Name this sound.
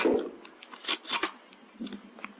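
air rifle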